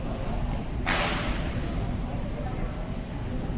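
A single sharp swish about a second in, like the snap of a loose tai chi uniform during a fast Chen-style movement, over the low steady murmur of a large sports hall.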